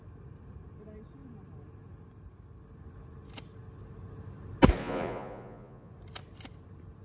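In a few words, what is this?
shotgun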